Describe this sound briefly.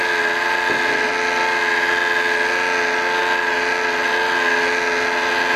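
Handheld electric stick blender running with a steady hum, its steel shaft submerged in a bucket of cold-process soap batter. It is mixing freshly added essential oil into the thickening batter, which is nearly at trace.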